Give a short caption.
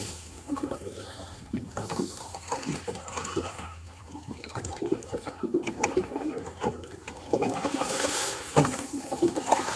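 Water splashing and trickling around a small sailboat.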